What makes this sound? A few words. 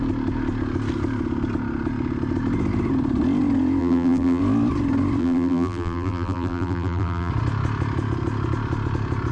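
dirt bike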